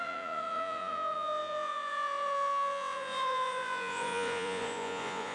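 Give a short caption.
Fire engine sirens wailing.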